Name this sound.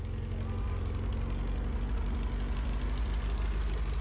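car engine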